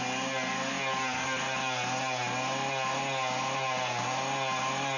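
Zündapp C50 Sport's 50 cc single-cylinder two-stroke engine running steadily at high revs, held near full throttle, with a slight waver in pitch.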